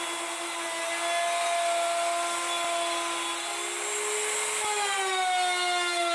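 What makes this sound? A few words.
router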